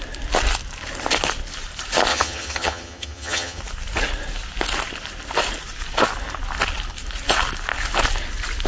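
Footsteps on dry grass and fallen leaf litter: a faint, irregular series of soft crunches and crackles as someone walks slowly along a gully.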